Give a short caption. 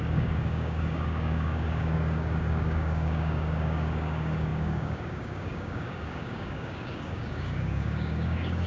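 Cessna U206E Skywagon's six-cylinder piston engine and propeller running at taxi power.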